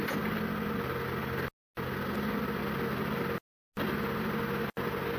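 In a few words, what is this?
jeep engine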